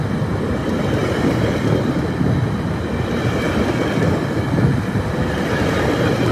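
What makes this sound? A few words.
passenger train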